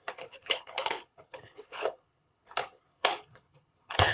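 Irregular plastic clicks and knocks from a toy sniper rifle being handled, with one louder knock near the end.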